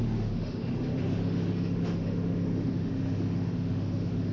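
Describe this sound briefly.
Tractor engine running steadily.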